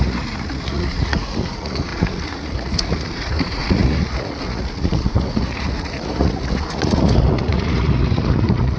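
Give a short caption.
Iron Horse Unity 3.2 mountain bike rolling along a gravel trail: tyres crunching over loose gravel and the bike rattling, under steady wind buffeting the microphone.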